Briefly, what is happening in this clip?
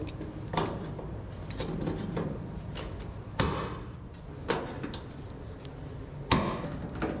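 Sharp clicks and knocks from handling a sheet-steel car floorpan and the clecos that hold it in place.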